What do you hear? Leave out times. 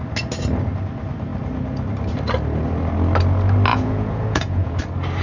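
Hammer blows on a red-hot iron ring lying on a steel anvil while it is forged into a door-knob ring.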